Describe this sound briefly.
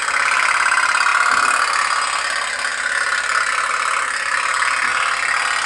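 Pop-pop (putt-putt) steam boat running in a sink of water: its candle-heated boiler flashes water to steam and draws cold water back over and over, giving a fast, steady rattling putt-putt.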